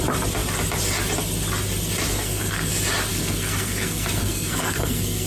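Stuffed waffle maker cooking with its lid closed: faint, irregular crackles and ticks as the batter sizzles and steam sputters out of the sides, over a steady low hum.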